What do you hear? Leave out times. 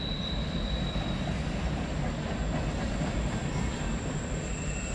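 Freight cars (centerbeam lumber cars, boxcars and open hoppers) rolling steadily past on the main line: a continuous heavy rumble of wheels on rail, with high wheel squeals at several pitches that come and go.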